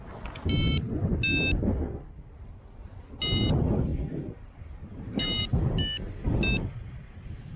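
Paragliding variometer beeping in about six short, unevenly spaced beeps, the sign of the glider climbing after takeoff. Wind rushes on the microphone underneath.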